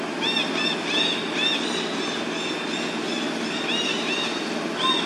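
A string of short, arched chirping calls from an animal, about two a second, stopping near the end, over a steady low background rumble.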